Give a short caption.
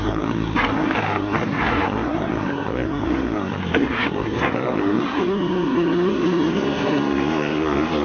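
Yamaha YZ motocross bike's engine heard from on board, revving up and falling back again and again as it is ridden hard, its pitch climbing and dropping with the throttle and gear changes.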